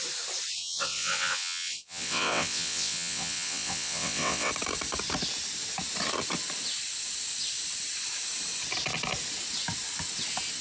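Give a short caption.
Bamboo being struck during woodwork.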